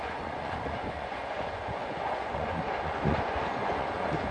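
Indian Railways LHB passenger train running at a distance on electrified track, a steady train noise with a few low thumps.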